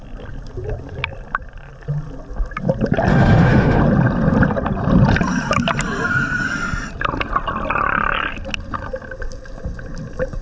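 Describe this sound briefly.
Scuba diver breathing through a regulator underwater.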